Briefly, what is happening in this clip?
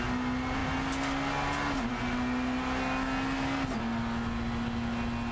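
Race car engine heard from inside the cockpit, running hard at high revs.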